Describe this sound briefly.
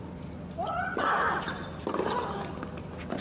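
Tennis ball struck by rackets: a serve hit with a player's short grunt.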